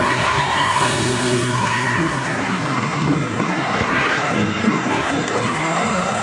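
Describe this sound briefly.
Chevrolet Silverado SS pickup doing donuts: its V8 revving up and down hard while the rear tyres squeal and skid on the pavement.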